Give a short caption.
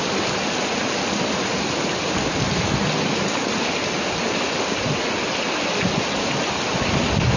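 Heavy storm rain pouring down in a steady hiss, with a few brief low thumps through it.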